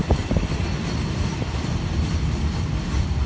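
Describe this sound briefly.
RHN diesel railcar train running, heard from an open carriage window: a steady rumble of wheels and engine with wind noise.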